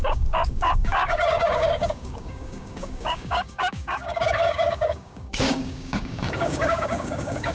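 Rio Grande wild turkey gobblers gobbling: two full, rattling gobbles and a weaker one near the end. A single sharp knock sounds about two-thirds of the way through.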